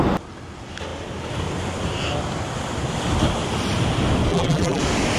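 Shore-break waves breaking and washing over rocks, with wind buffeting the microphone. The noise drops suddenly about half a second in, then builds again.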